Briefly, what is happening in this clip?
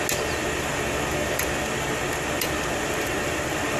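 Short sharp metallic clicks as a hook pick works the pins of a brass six-pin key-in-knob lock cylinder under a tension wrench while it is single-pin picked.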